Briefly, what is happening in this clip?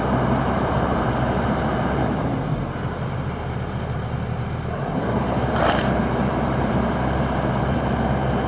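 Komatsu PC78 excavator's diesel engine running steadily during a test run.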